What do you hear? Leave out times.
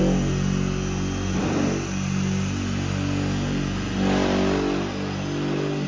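Dual-action orbital polisher running with a wet foam pad, working fine-cut compound into single-stage paint.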